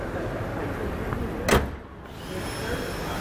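Steady background noise in an open garage bay, with one sharp click a little under one and a half seconds in, after which the noise briefly drops away.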